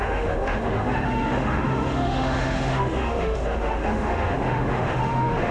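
A crowd of protesters shouting, many voices at once, over a steady low hum.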